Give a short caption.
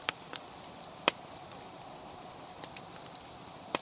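Wood campfire crackling, with sharp irregular pops over a steady faint hiss.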